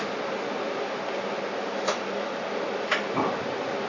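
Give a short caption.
Interior of a TTC streetcar moving slowly along the track.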